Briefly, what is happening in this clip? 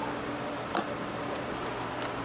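Kitchenware clinking and knocking: scattered sharp taps and clinks.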